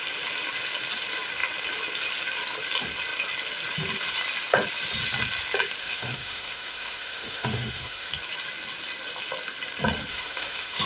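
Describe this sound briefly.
Sliced carrots and bell peppers simmering in oil and a little water in a granite-coated pan, with a steady sizzling hiss.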